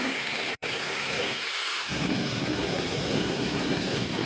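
Electric rotary polisher with a foam pad running on a car's painted hood, a steady high whine. From about two seconds in a heavier, lower rumble joins and drops away again near the end.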